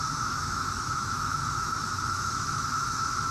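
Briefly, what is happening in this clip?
Chorus of Brood X periodical cicadas: many males calling together to attract mates, blending into one steady, unbroken drone.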